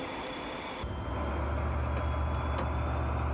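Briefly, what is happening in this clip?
Railway station sound of a train running, with faint high whining tones.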